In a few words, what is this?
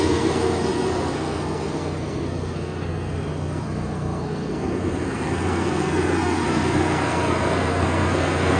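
generator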